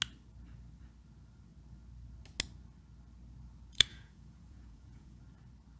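Three separate computer mouse clicks over near silence, the last one the loudest.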